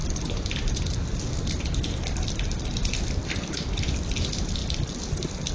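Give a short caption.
Water draining from a steam boiler's drain valve and splashing steadily onto a concrete floor, as the boiler is flushed of sludge.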